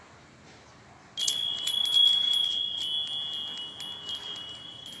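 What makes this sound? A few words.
wind chime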